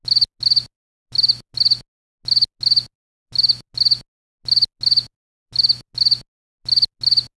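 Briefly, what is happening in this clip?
Insect chirping.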